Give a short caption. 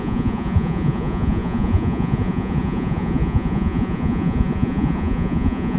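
JCB 3DX backhoe loader's diesel engine running steadily at an even speed.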